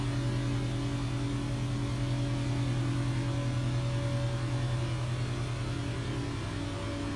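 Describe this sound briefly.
Steady engine hum from the restoration company's service van, which has hoses run out.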